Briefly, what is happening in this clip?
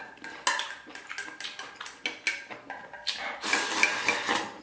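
Slurping of noodles and spicy broth straight from the bowl, in two loud noisy bursts, amid clicks and scrapes of wooden chopsticks against a stainless steel bowl.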